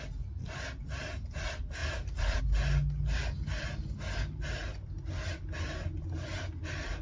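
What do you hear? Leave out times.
Scope-ring lapping bar slid back and forth through a rifle's scope rings.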